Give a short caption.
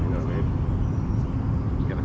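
Steady low rumble of wind and boat noise on a boat-mounted camera's microphone, with a few faint clicks.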